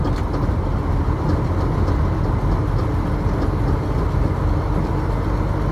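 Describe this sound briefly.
A moving road vehicle's engine running steadily with tyre and road noise.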